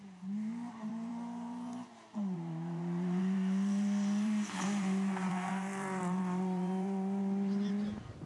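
Rally hatchback's engine revving hard as the car accelerates flat out, with a gear change about two seconds in, then held at high revs. The engine sound cuts off abruptly near the end.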